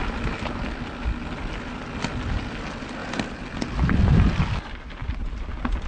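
Mountain bike being ridden on a rough track: a steady crackle of tyres on gravel with scattered sharp clicks, and wind buffeting the microphone in a low rumble about three and a half seconds in.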